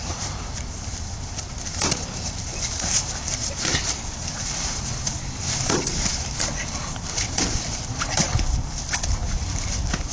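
Sharp, separate knocks of a fighting stick and a Calimacil mace striking in full-contact sparring, about six hits at irregular spacing, the loudest about 2 and 6 seconds in.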